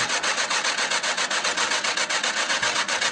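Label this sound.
hand tool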